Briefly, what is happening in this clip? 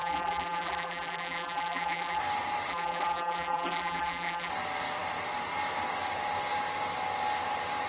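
Hydraulic vertical insert moulding machine running steadily.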